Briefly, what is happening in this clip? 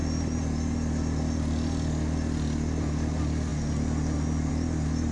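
Kawasaki KVF 750 Brute Force quad's V-twin engine running steadily under way.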